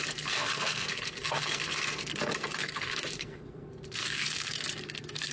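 Crinkling and crackling of plastic wrappers and loose trash being handled and gathered up, with a short pause a little past halfway.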